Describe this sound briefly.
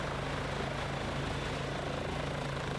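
Eurocopter EC135 rescue helicopter running at full rotor speed with a high turbine whine that rises in pitch.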